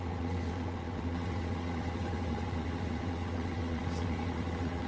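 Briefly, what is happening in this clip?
Bus engine running, heard from inside the passenger cabin as a steady low drone with faint rattles from the body.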